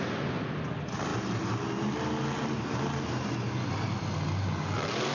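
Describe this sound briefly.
Monster truck supercharged V8 engines running and revving, their pitch rising and falling.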